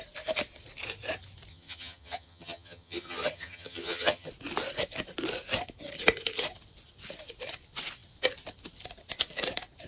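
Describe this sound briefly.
Glossy slime being mixed and kneaded by hand: a dense run of sticky clicks, pops and crackles.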